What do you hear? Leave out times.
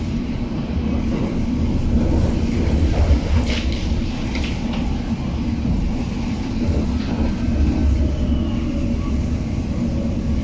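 London Underground District Line S7 Stock train running between stations, heard from inside the carriage: a steady low rumble of wheels on rail with a constant hum.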